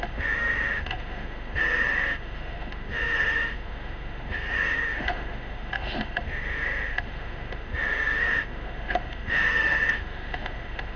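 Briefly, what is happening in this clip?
A firefighter breathing through a breathing-apparatus face mask.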